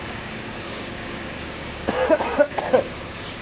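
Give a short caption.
Street traffic noise with a steady low vehicle hum.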